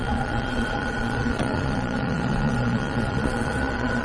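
Two Trees desktop laser engraver running a preview, its stepper motors driving the laser head around the outline of the job, over a steady hum. One sharp click about one and a half seconds in.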